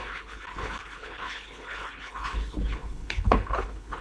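Small paper packets of vanilla powder rustling and crackling as they are torn open and handled, with a few sharp taps about three seconds in as they are emptied into a plastic mixing bowl.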